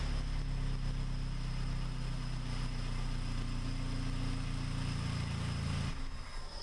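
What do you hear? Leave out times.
Freshly built, turbocharged Mazda 3 MZR 2.3 four-cylinder engine running.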